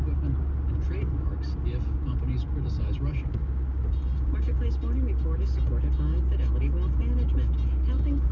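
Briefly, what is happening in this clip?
Steady low road and engine rumble inside a moving car's cabin, with a muffled voice speaking under it throughout.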